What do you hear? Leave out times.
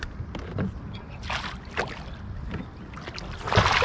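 Water splashing as a hooked flathead thrashes at the surface and a landing net is swept at it in a fumbled netting attempt.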